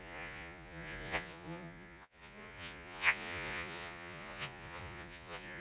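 A flying insect buzzing with a low steady hum, with a few sharp clicks or snaps, the loudest about three seconds in.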